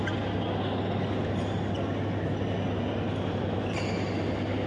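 Badminton rally in a large indoor hall: a steady din with a constant low hum, broken by a few sharp racket-on-shuttlecock hits, the loudest about four seconds in.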